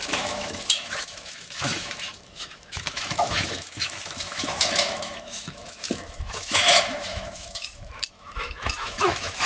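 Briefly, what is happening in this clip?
Two dogs meeting and scuffling, with irregular barks and panting in short bursts.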